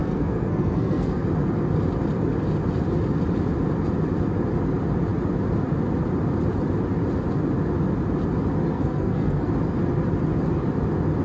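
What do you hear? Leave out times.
Steady cabin noise inside an Airbus A320neo: even engine and air noise with a low hum, unchanging throughout.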